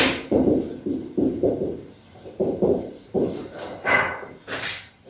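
Marker pen scratching on a whiteboard in a quick run of short, faint strokes, writing out figures.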